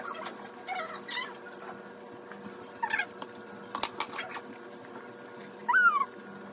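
Several short squeaky animal calls that slide up and down in pitch, with a sharp click about four seconds in.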